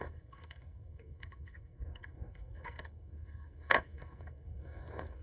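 A single sharp rifle crack nearly four seconds in, a follow-up shot, with faint small clicks and rustling around it.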